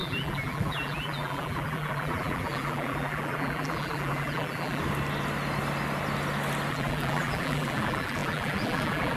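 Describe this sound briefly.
Boeing 777-300ER's GE90 turbofan engines running as the airliner rolls out on the runway after landing.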